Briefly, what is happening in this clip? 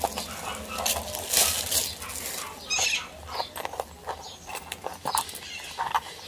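Clear plastic packaging crinkling and rustling in short, scattered bursts as a small handbag is pulled out of it and handled.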